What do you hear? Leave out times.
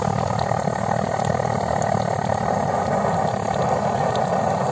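Gas blowtorch burner running on a low flame under a frying pan, a steady unbroken rushing noise, with oil sizzling in the pan and a few faint crackles.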